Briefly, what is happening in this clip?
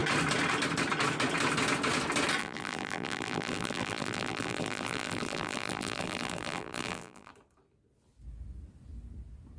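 Many glass marbles rolling and clattering down a wooden marble run, a dense rattle of clicks as they knock against each other and the wooden track.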